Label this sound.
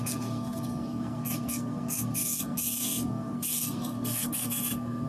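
aerosol spray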